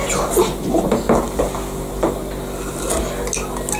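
A cat meowing: the tail of one meow at the start and another beginning right at the end. In between are light clinks and taps of cups and a spoon on the table over a low steady hum.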